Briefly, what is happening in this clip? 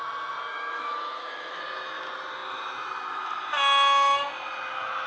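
Soundtraxx Econami DCC sound decoder playing a Class 66 diesel sound through a model locomotive's speaker.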